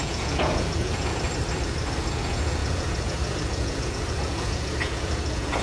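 Steady low rumble of street ambience, with two brief sharp sounds, one about half a second in and one near the end.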